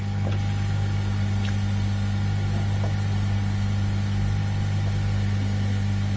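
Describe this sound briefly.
Hot air rework station running: a steady low electrical hum with a few even tones above it.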